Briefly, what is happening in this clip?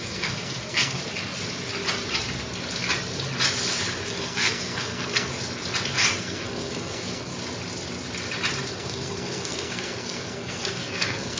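Water running, as from a tap, with irregular splashes and clicks.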